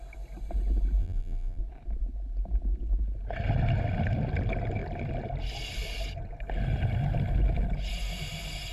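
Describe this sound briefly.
Scuba diver breathing through a regulator underwater.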